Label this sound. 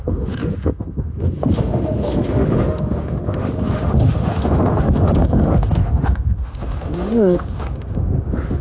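wind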